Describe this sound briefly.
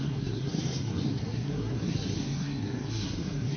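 A steady low motor hum, with faint short bird chirps over it.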